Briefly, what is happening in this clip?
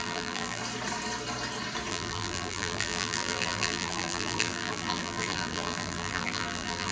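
Steady hiss of running water.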